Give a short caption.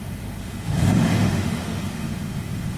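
Chevrolet 350 V8 in a 1968 Chevrolet K10 pickup, just started and running at a fast idle.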